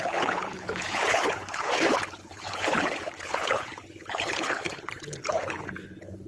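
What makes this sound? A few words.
water splashing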